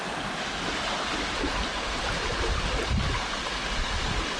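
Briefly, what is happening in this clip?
Steady rushing of a small waterfall and its stream.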